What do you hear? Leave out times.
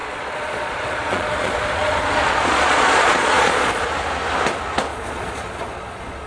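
Direct Rail Services Class 68 diesel locomotive running light engine past at speed.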